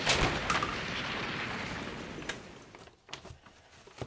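A sudden loud blast like an explosion, with a few sharp cracks in its first second, that fades away over about three seconds.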